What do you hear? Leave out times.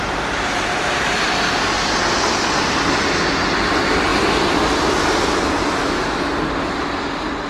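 Jet roar of a Boeing 747-400's four engines on the runway.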